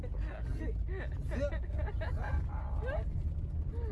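VW campervan driving on a rough gravel road, heard from inside the cab: a steady low rumble of tyres and engine, with short squeaks rising and falling in pitch repeated over it.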